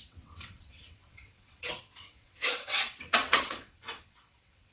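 Spoons and chopsticks clinking and scraping against bowls and a frying pan during a meal of fried rice: scattered light clicks, with a run of louder scrapes about three seconds in.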